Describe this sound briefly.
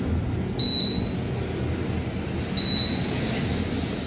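Otis Series 2 elevator car travelling upward.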